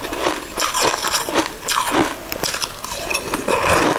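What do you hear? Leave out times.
A person eating frozen, sugar-coated jelly balls, heard close on a lapel mic: repeated crisp, irregular crunching as the icy balls are bitten, with chewing in between.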